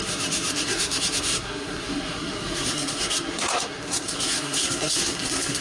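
Hand brush scrubbing a steel tool fresh out of an electrolysis tank, in quick back-and-forth strokes of several a second, loosening the residue. The strokes pause briefly, and there is one sharp metal clank a little past halfway.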